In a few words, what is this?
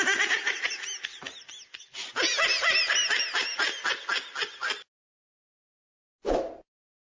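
laughter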